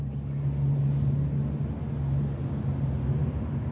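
Street traffic: a motor vehicle's engine running close by with a steady low hum, over road noise.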